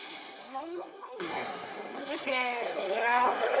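Voices in a large, echoing hall during volleyball training, with a sudden thud about one and a half seconds in and a sharp smack just before the end.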